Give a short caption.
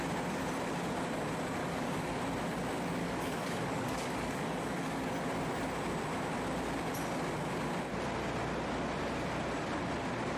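Industrial bakery line running: a steady mechanical noise from the tunnel oven and its tray conveyors.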